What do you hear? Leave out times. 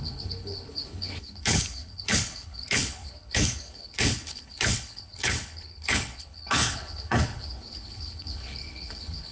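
Sharp blows of a tool striking wood.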